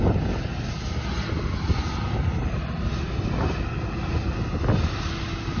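John Deere combine harvester running as it cuts wheat, a steady machine drone mixed with gusty wind buffeting the microphone.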